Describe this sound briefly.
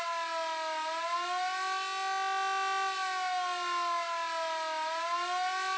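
Siemens FmSi 61 electric motor siren sounding the 'Warnung' alert signal.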